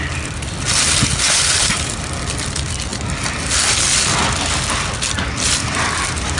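Two soft rustling swishes, one about half a second in and another about three seconds in, over faint room hum.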